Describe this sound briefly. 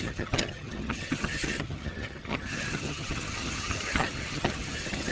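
Mountain bike descending a dirt forest trail, heard on an action camera: wind rushing over the microphone and tyres rolling on dirt, with many short knocks and rattles from the bike over bumps and roots, the noise swelling and easing with speed.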